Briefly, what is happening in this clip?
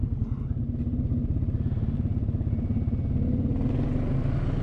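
Can-Am Outlander 700 ATV engine running at low revs with a pulsing beat.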